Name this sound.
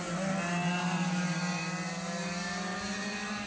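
RC car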